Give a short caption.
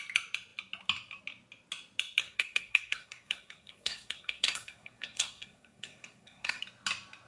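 Eggs being beaten in a glass bowl.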